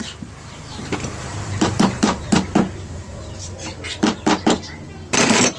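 Sharp metal clicks and taps of a screwdriver and pliers working a lock clip into the bore of a Nissin motorcycle front brake master cylinder: five quick taps about one and a half seconds in, three more a couple of seconds later, then a louder clatter near the end.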